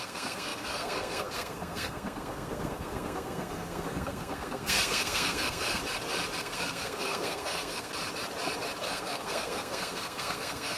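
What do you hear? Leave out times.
Mariloo, a 12.25-inch gauge steam locomotive, running with steady rapid exhaust beats and hissing steam.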